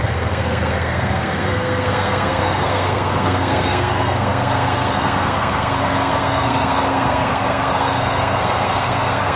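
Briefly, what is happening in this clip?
Claas Jaguar self-propelled forage harvester running under load as it chops maize, a steady engine noise with a tractor's engine running alongside in the first part.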